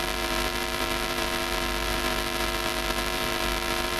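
Steady electrical hum with many overtones over a low hiss, unchanging throughout: background noise of the recording chain between spoken sentences.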